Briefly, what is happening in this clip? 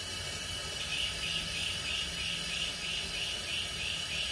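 Gas torch flame hissing loudly and steadily while it heats a two-stroke motorized-bike exhaust pipe to burn off carbon buildup.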